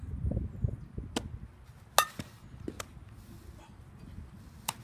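Sharp knocks of softball fielding practice, a hard ball being struck and caught, four times, the loudest about two seconds in, after a low rumble in the first second.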